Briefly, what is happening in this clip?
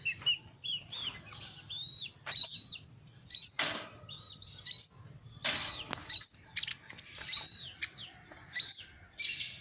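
Kolibri ninja sunbird singing.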